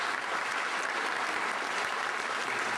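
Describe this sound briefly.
Theatre audience applauding, many hands clapping densely and steadily.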